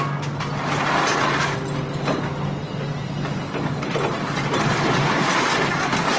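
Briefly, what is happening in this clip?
Cat 345B excavator's diesel engine running steadily under hydraulic work, with scrap clanking and clattering as the grapple loads it into a steel melt pot. There is a sharp knock early on.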